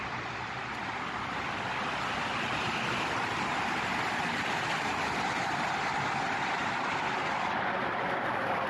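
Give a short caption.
Road traffic inside a concrete road tunnel.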